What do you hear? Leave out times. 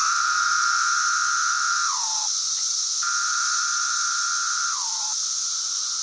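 Brood X periodical cicadas: a steady high-pitched chorus throughout.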